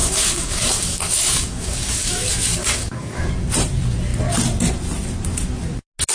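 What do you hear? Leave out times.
Hands squishing, folding and stretching a grey fluffy slime made with shaving cream, giving a steady run of sticky crackles and small tearing pops.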